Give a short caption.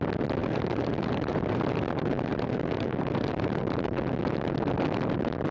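Steady wind noise buffeting the microphone of a bicycle-mounted camera riding at about 30 km/h, mixed with the hum of tyres rolling on asphalt.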